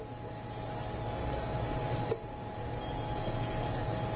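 Steady low mechanical hum, with two sharp knocks about two seconds apart, plausibly a steel ladle striking the rim of a steel pot.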